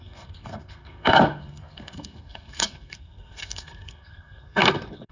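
Metal and plastic parts of an old electric planer knocking and clinking against each other and the wooden workbench as it is taken apart, with two louder clanks about a second in and near the end.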